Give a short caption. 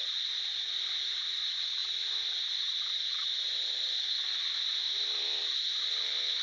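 A dense chorus of tropical rainforest frogs calling at night. Many short, low croaking calls overlap and repeat over a steady high-pitched trilling drone, and the whole chorus grows gradually louder.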